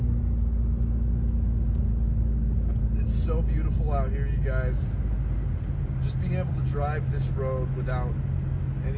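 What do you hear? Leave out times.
Car engine and tyres on a snowy road heard from inside the cabin: a steady low road rumble.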